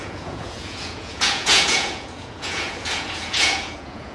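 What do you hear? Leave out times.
Steel tape measure being pulled out and laid along a concrete floor.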